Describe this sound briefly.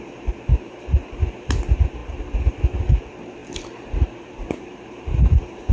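Hands fumbling with small parts on a workbench while working a rubber bushing back onto a power door lock actuator bracket: irregular low thumps with a few light clicks.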